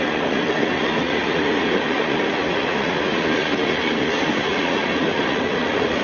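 Freight train's cars, tank cars and gondolas, rolling past: a steady, even rumble of steel wheels on rail.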